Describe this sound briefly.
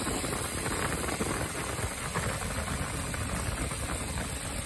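Three-head hair wefting machine running: industrial sewing machine heads stitching rapidly over a steady motor hum.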